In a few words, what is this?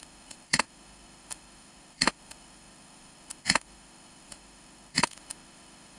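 computer mouse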